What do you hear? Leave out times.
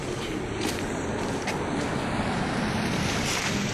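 A car running close by, a steady hum of engine and tyre noise, with a few sharp clicks scattered through it.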